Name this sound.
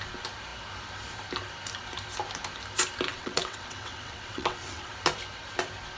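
hands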